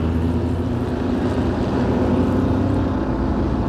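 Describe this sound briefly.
Vintage race cars driving past one after another at low speed, among them a first-generation Camaro, a 1950s sedan and a winged Can-Am sports racer. Their engines rev up and drop back again and again as each car pulls away.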